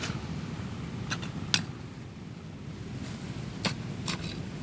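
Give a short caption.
Bare hands digging and scratching through loose soil, with a few sharp short scrapes or clicks.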